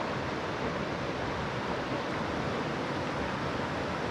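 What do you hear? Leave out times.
A shallow, rocky mountain river running over stones and small riffles: a steady, unbroken rush of water.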